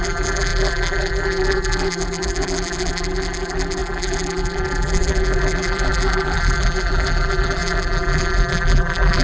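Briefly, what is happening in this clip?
Electric T-Rex 500 RC helicopter spooling up.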